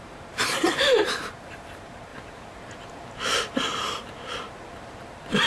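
Short breathy vocal reactions from people, three bursts: the loudest about half a second in, another about three and a half seconds in and one near the end.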